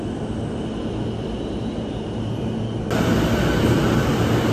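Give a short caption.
Train platform noise.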